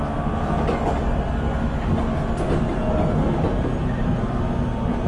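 Running sound of a JR 475 series express-type EMU heard from the car's vestibule. The MT54 DC traction motors and 19:80 gearing give a steady low hum and whine over wheel-on-rail rumble, with a few light clicks from rail joints.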